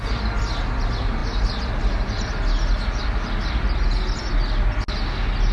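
Dawn chorus of many small birds chirping, short falling chirps overlapping several times a second, over a steady low rumble. The sound cuts out for an instant about four and a half seconds in.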